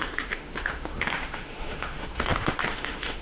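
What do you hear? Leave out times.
Close-miked chewing and crunching of a mouthful of salad, a rapid irregular run of crisp crackles and wet mouth clicks.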